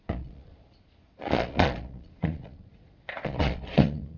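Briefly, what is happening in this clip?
Metal clunks and thuds as a VW T3 van's rear tailgate and engine-bay lid are opened and handled.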